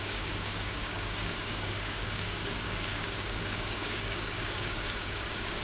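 Steady hiss with a low, steady hum underneath, and no distinct sound standing out.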